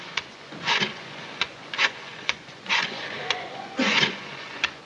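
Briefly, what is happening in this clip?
Rotary telephone dial being wound round and spinning back, digit after digit, each turn a short clicking whir.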